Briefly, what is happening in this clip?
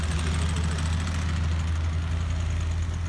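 Loaded dump truck's diesel engine running as the truck drives slowly over rough dirt: a steady low engine drone.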